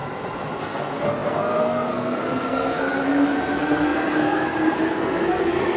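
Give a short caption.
Seibu 3000 series electric train pulling out of a station and accelerating past: the traction motors whine, rising steadily in pitch, over the rumble and clatter of the wheels.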